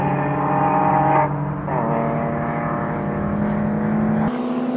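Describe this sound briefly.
BMW 325i E92's N52B25 naturally aspirated straight-six, with aftermarket headers, an open intake and a stainless exhaust, revving hard on track through several cut-together clips, its pitch climbing and dropping with throttle and gear changes.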